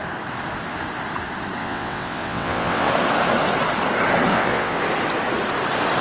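Ocean surf washing on the beach, with wind buffeting the microphone; a steady rush that swells a little louder about two and a half seconds in.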